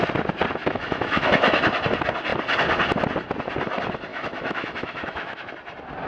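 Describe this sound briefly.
Union Pacific 844, a 4-8-4 steam locomotive, running at speed.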